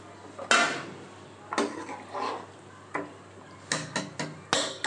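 Metal ladle knocking and scraping against the sides of an aluminium cooking pot while stirring a liquid curry. There are sharp clanks throughout, the loudest about a second in and a quick run of knocks near the end.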